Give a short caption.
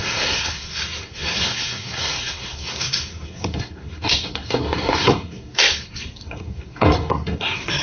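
Close-miked eating sounds.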